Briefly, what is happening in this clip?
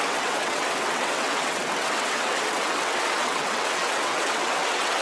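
Loud, steady rush of wind over the camera worn by a wingsuit pilot in fast flight, an unbroken even noise.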